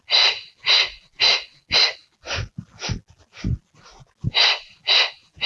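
A woman's short, sharp breaths through the nose and mouth in a quick steady rhythm, about two a second, paced to alternating leg kicks in the Pilates single leg kick. Soft low thuds fall among the breaths.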